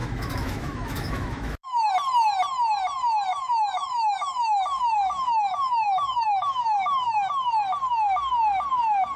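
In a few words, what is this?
siren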